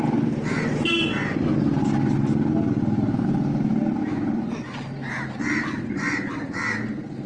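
A motor vehicle's engine running close by on the street, loudest about one and a half to two and a half seconds in and then fading away.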